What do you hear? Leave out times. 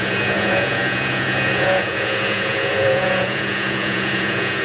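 CNC milling machine's end mill cutting a pocket in an aluminum plate: steady spindle and motor whine mixed with the hiss of the mist-coolant spray.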